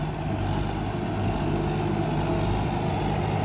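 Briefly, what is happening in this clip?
Kubota tractor's diesel engine running under load while its front dozer blade pushes and levels soil, with a few short knocks.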